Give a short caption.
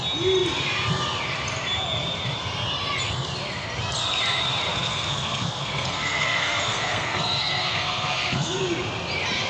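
Indoor volleyball play on a hardwood gym floor: many short sneaker squeaks, a few sharp knocks of the ball being hit, and players' voices in a large hall.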